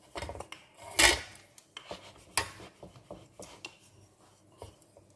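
Slices of sandwich bread being handled on a wooden chopping board: light taps and scraping rubs, with sharper knocks about one and two and a half seconds in.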